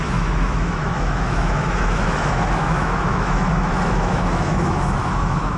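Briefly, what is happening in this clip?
Steady wind rush on an action camera's microphone, mixed with the low rumble of a mountain bike's tyres rolling over the trail as it is ridden.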